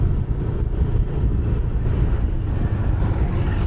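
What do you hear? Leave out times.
Loud, steady rumble of wind buffeting the microphone, mixed with a motorcycle's engine and road noise while riding along a road.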